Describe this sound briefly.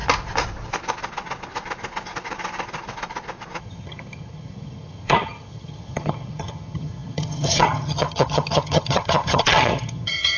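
Glass prep bowls and sauce bottles clinking and knocking on a kitchen countertop as ingredients are measured out.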